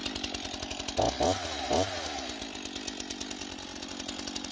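Brand-new STIHL MS 251 Wood Boss two-stroke chainsaw running just after being started, revved up briefly three times about a second in, then settling back to a steady run.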